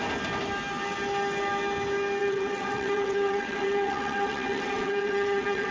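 Bombardier Traxx electric locomotive moving off slowly with a train of tank wagons, its traction equipment giving a loud, steady whine of several held tones over a low rumble.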